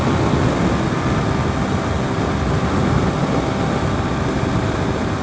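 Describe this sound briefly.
Suzuki SV650S's V-twin engine running at road speed under heavy wind noise on the microphone.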